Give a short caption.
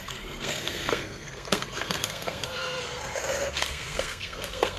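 Sony Aibo ERS-7 robot dog shifting its legs and head as it lies on its side: the joint servos and plastic limbs make a soft continuous whirring and rustling with scattered small clicks.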